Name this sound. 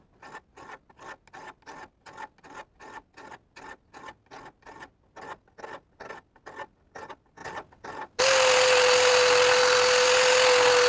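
angle grinder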